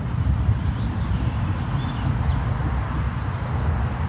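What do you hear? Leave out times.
Outdoor ambience with a steady low rumble and birds chirping now and then, over the soft rubbing of a cloth dampened with denatured alcohol wiping down a plastic kayak hull.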